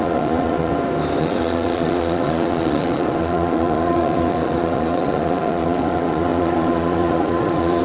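Wood lathe and dust extractor running with a steady hum, while 400-grit abrasive is held against the spinning wooden bottle stopper. The sanding hiss is strongest from about a second in to about five seconds in.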